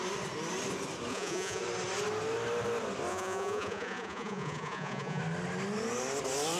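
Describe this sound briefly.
BMW drift cars revving hard, engine pitch climbing and dropping again and again, with tyres squealing and skidding as they drift and spin donuts. The E30's naturally aspirated 4.6-litre V8 is among the engines heard.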